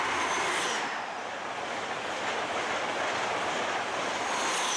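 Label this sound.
train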